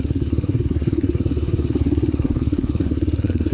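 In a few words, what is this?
motorcycle engine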